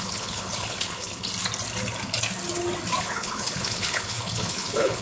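Strips of Maling canned luncheon meat frying in oil in a wok: a steady sizzle with lots of small crackles and pops.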